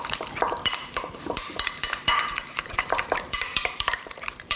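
A metal utensil stirring a thick herb sauce in a small glass bowl, clinking against the glass many times at an uneven pace.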